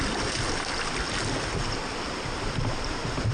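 Fast river water rushing around a rowed raft, with a few short splashes from the oars; the sharpest comes near the end. Wind on the microphone adds low rumbling thumps.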